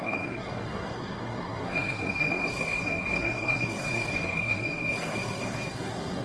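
Hankyu electric train's wheels squealing in a high, steady tone over a steady low rumble. The squeal comes briefly at the start, then again from about two seconds in for about four seconds.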